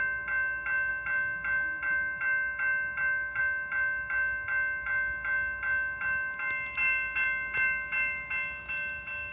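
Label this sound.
crossing bell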